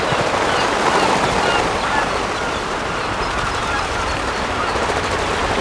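Seabird colony: many birds calling at once, short overlapping calls over a steady rushing hiss.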